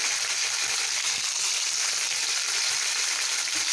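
Paneer cubes frying in hot refined vegetable oil in a kadai (Indian wok), giving a steady sizzle.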